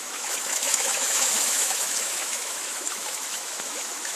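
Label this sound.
river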